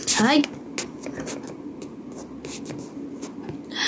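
A short spoken 'hai', then faint, scattered light scratching and tapping close to the microphone.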